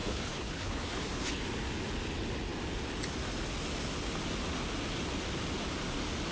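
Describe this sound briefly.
Loud, steady rush of river water pouring over a low dam's spillway.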